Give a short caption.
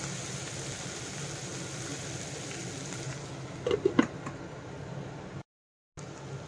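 Brinjal and capsicum pieces sizzling in a nonstick frying pan as a metal spatula stirs the garam masala through them in the last, dry stage of the fry.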